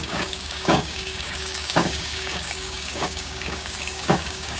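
Pork and onions frying and sizzling in a large metal wok, with a wooden spatula scraping and stirring about once a second.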